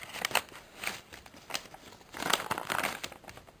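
Paper wrapping handled and unfolded by hand: irregular rustling and crinkling, heaviest a little past halfway.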